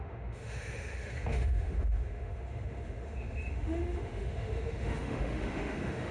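A New York City Subway train running in on the tracks, a steady rumble of wheels on rail with a motor whine rising in pitch from about three and a half seconds in. A couple of loud thumps come about one and a half seconds in.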